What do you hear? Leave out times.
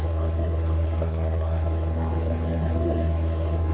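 Cockpit sound of a Cessna 172M Skyhawk in flight: its Lycoming O-320 four-cylinder engine and two-blade McCauley propeller running at a steady, unchanging pitch, a deep, even drone.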